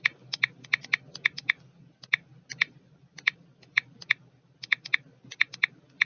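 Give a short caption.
Typing on a computer keyboard: irregular, sharp key clicks, often in quick pairs and threes, over a faint steady low hum.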